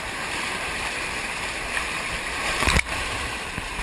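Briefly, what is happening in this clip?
Rushing, churning water of an artificial whitewater rapids channel, heard close from an inner tube riding it: a steady hiss of water that swells and eases.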